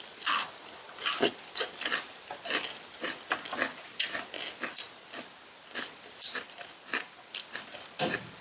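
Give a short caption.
People chewing and biting food at close range.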